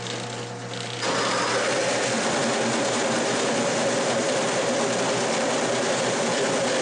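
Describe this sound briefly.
Drill press driving a large hole saw through 10-gauge steel plate, cutting all the way through into a groove already half cut: a steady motor hum under a harsh metal-cutting noise.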